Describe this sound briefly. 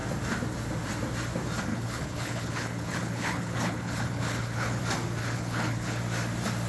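Jaw crusher running, its motor giving a steady low hum while chunks of hardrock ore crack and rattle between the jaws in many quick, irregular clicks and knocks.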